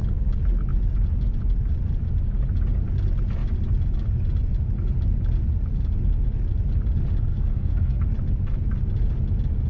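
Car driving on a gravel road, heard from inside the cabin: a steady low rumble of tyres and engine, with scattered faint ticks of gravel.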